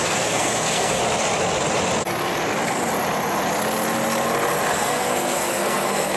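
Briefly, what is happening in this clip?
A military convoy of tracked armoured vehicles (a tank and an infantry fighting vehicle) and army trucks driving past, their engines running steadily.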